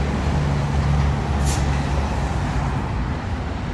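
Steady low rumble of a running motor vehicle, with a brief high hiss about one and a half seconds in.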